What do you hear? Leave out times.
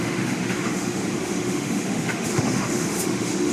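Automatic tunnel car wash running: overhead cloth mitter curtains and brushes sweep over a foam-covered car under water spray, with the steady hum of the wash machinery and a few sharp clicks and knocks.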